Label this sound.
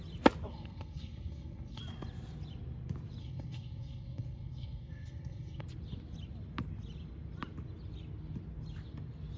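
impact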